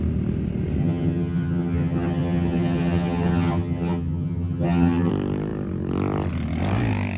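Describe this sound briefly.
Motocross dirt bike engines racing on the track, revving hard through the gears.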